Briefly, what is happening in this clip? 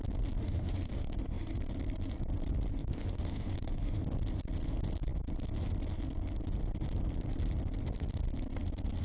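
E-bike riding along, heard from a bike-mounted camera: steady wind rush and road rumble.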